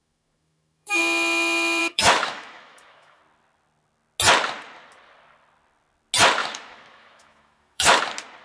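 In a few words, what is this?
pistol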